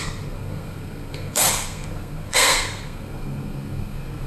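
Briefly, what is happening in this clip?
Four sharp plastic snaps as the clip-down locking tabs of a plastic lid are pressed shut on a square glass food container.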